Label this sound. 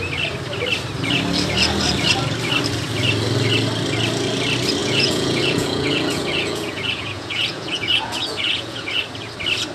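cockatiel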